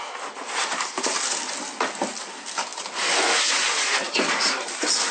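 Foam packing blocks scraping and squeaking against a cardboard box as a bagged small desktop computer is worked loose and lifted out, with plastic rustling and a few knocks. There is a louder, longer scrape about three seconds in as the unit comes up out of the box.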